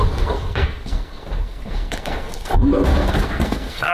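Rumble and knocks from a handheld camera being carried by someone walking, with several sharp thumps and a brief voice near the end.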